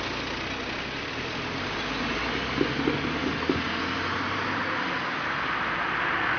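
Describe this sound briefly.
Level crossing bells ringing steadily.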